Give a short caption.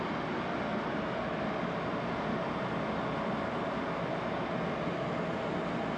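1941 Axelson 14x30 engine lathe running steadily and smoothly under power, spindle turning a low-carbon steel bar during a turning cut, with a constant mechanical hum of gears and drive.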